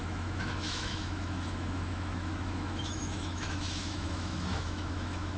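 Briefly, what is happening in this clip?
Multiple tie tamper, a track maintenance machine, at work.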